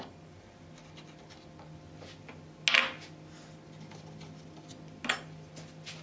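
A few short metallic clinks and scrapes of a metal hand blade against the glass and timber of a freshly glazed window sash, the loudest a brief scrape about three seconds in.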